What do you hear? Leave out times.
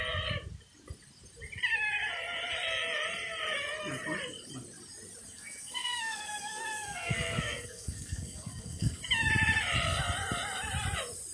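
White stork begging calls.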